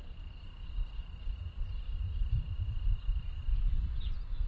National Chi Nan University, Puli Township - Under the tree
Under the tree, Bird calls, Insect sounds
Puli Township, Nantou County, Taiwan, 30 April 2015